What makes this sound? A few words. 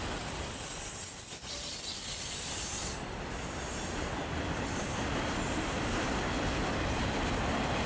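freight train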